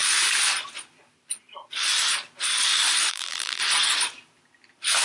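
Small remote-control toy car's electric motor and gears whirring in four abrupt bursts as it drives, the longest lasting nearly two seconds.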